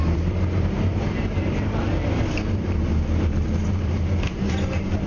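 Scania OmniCity double-decker bus's five-cylinder diesel engine droning steadily under way, heard from inside the passenger saloon, with a few light rattles and clicks.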